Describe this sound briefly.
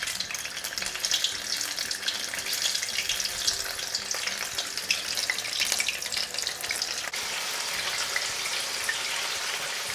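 Battered paneer sandwich pakoras deep-frying in hot sunflower oil in an iron kadhai.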